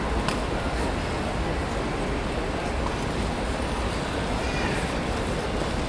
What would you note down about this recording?
Standing still pointing the pics at the entrance to security. Tascam DR40, built-in mics